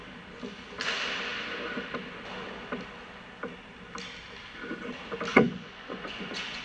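Ice hockey practice: skate blades scraping the ice, sticks tapping pucks, and one loud, sharp puck impact about five and a half seconds in, ringing briefly in the rink.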